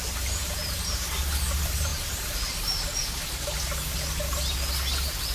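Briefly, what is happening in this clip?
Small mountain stream trickling over rocks, under a steady low rumble. Birds chirp throughout.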